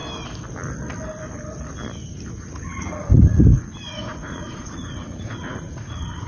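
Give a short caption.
Steady high drone of insects, with faint, distant beagles baying as they run a rabbit.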